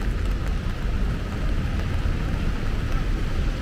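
Steady city street ambience in light rain: a low rumble of passing traffic under an even hiss from the rain and the wet street.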